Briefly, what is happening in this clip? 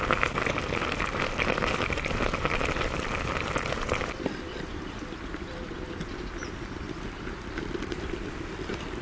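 A tagine simmering over a wood fire: liquid bubbling and sizzling with a dense patter of small pops.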